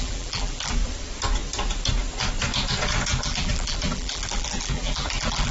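Computer keyboard being typed on: a faint, irregular run of key clicks, several a second.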